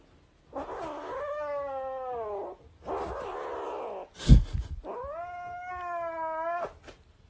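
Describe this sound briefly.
Grey kitten giving long, drawn-out yowls, one after another, as it grapples a plush toy.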